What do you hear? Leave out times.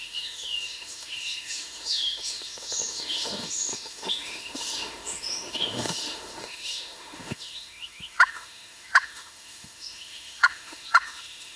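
Woodhaven Legend Slate, a pot-style slate friction turkey call worked with a striker, making sharp, raspy hen yelps. A few single yelps come first.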